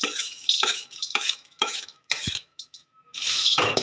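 Roasted nuts and raisins scraped out of the pan with a wooden spatula and tipped into a steel tray: a run of sharp knocks and rattles, about two a second, then a steadier rustling noise near the end.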